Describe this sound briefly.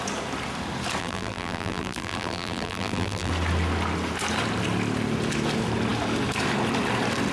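A swimmer's strokes splashing and sloshing in pool water, with irregular short splashes over a steady wash of water noise.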